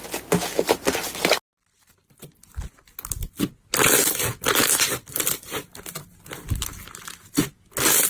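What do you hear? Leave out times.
Slime worked by hand: thick slime squeezed and stretched, crackling with many small clicks.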